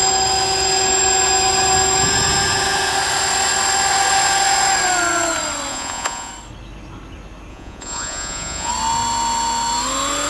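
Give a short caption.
Twin Torcster A2826 brushless electric motors with 7x4.5 propellers on a radio-controlled Dornier Wal flying-boat model, whining as it taxis on water.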